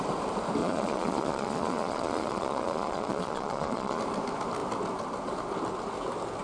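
A kit-built model locomotive and its train of coaches running on the layout's track: a steady whirr from the DJH motor-and-gearbox unit, mixed with the wheels rolling over the rails and faint rapid clicks.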